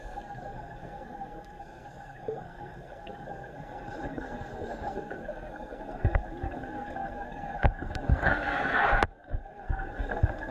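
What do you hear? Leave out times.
Underwater sound through a camera housing on a scuba dive.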